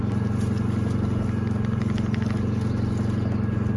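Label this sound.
goat milking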